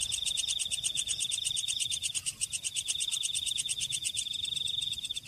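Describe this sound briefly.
Night-time chorus of frogs and insects.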